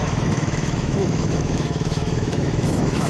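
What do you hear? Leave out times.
KTM RC sports bike's single-cylinder engine running under way on a rough dirt road.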